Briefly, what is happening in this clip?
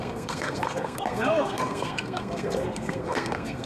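Pickleball paddles striking the plastic ball: sharp pops, irregular and frequent, from the rally on this court and from play on neighbouring courts, over a background of distant voices.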